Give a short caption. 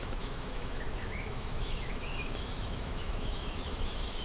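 Outdoor field ambience.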